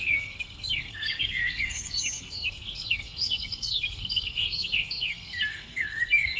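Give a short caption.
Nature ambience of many birds chirping and singing over a steady trill of crickets or other insects.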